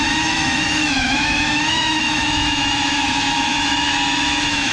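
GEPRC Cinelog 35 cinewhoop's motors and propellers whining steadily in flight, the pitch dipping briefly about a second in.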